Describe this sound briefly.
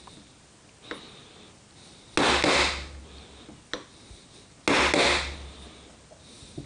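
Wooden mallet tapping a chisel into a walnut board, chopping out dovetail waste along the scribed baseline.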